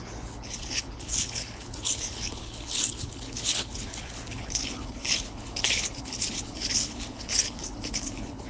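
Footsteps crunching through dry fallen leaves and grass, roughly two steps a second, starting about half a second in.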